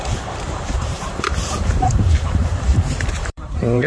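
Walking along a gravel path outdoors with dogs: a low rumble of wind on the phone microphone, with a few light footstep crunches and clicks.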